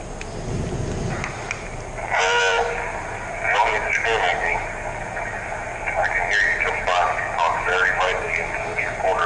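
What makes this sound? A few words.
voices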